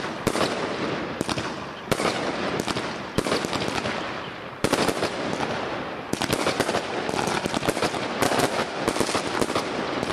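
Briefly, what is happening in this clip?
Aerial fireworks bursting in rapid succession: a dense run of sharp bangs over continuous crackling.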